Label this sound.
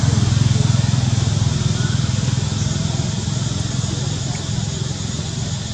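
engine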